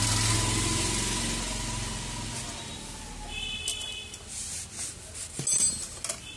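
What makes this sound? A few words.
vehicle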